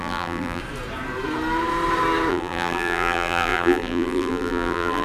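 Several cattle mooing, with long drawn-out calls that overlap and follow one another.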